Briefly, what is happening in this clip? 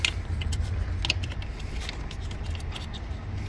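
Scattered faint clicks and plastic rattles of a wiring connector being handled and fitted to a steering column lock control board, over a steady low wind rumble on the microphone.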